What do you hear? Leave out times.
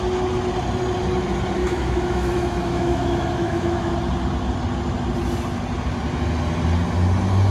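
Diesel engine of a fire truck running loudly.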